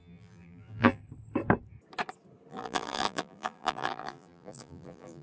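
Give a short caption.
Handling sounds from wrapping a white sheet around a wooden sword handle on a workbench. There are a few sharp knocks.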